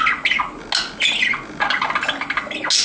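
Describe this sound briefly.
Budgerigars chattering close up: a fast, continuous run of short chirps, clicks and squawks.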